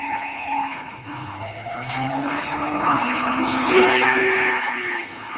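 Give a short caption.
Young cattle mooing: about five long calls one after another, some running into each other.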